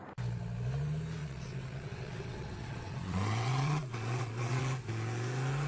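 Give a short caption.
Off-road 4x4's engine revving hard in repeated rising surges as it churns through a flooded, muddy ditch.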